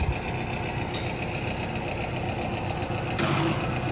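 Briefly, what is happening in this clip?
Steady hum of a preheated wall oven's fan through the open door.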